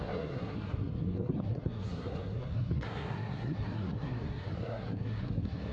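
Wind rumbling steadily on the handheld camera's microphone, over outdoor street ambience.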